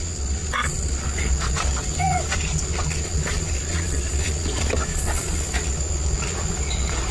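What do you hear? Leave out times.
Forest ambience: a steady high-pitched insect drone over a low rumble, with a few short chirping calls and three sharp clicks.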